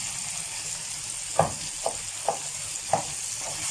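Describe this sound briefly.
Diced onion and tomato sizzling in oil in a non-stick frying pan, the tomatoes cooking down as they are stirred with a wooden spoon. A steady hiss.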